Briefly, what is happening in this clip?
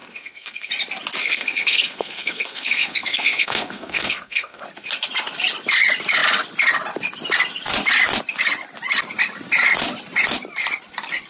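Pneumatic nail gun firing brads into pine framing strips.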